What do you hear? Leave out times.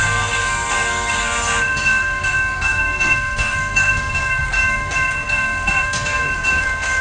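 A grade-crossing bell rings steadily while a slow freight train carrying a loaded Schnabel heavy-load car rolls past with a low rumble from its wheels.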